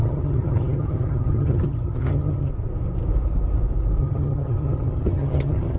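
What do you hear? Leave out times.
Semi-truck's diesel engine and road noise heard from inside the cab as the truck rolls slowly, a steady low rumble.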